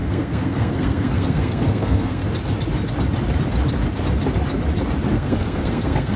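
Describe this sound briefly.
Jaw crusher running and crushing quarry rock: a continuous heavy mechanical clatter with a dense stream of cracks and grinding as stones break between the jaw plates.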